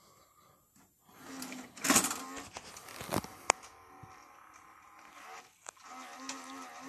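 Small electric motor buzzing, twice: once about one and a half seconds in and again near the end, with a couple of sharp mechanical clicks in between, typical of a VCR's tape-loading mechanism.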